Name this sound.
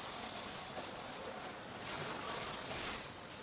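welding machine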